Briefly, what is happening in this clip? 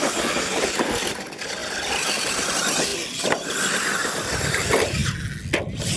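Radio-controlled monster truck driving over dirt, its motors whining and rising and falling as it speeds up and slows.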